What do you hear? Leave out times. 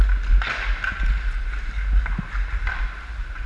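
Ice hockey skates scraping and gliding on rink ice, with a few sharp clicks of sticks and puck, over a steady low rumble of movement on a body-worn camera's microphone.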